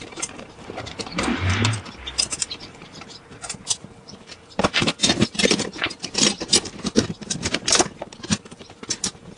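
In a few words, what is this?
steel parts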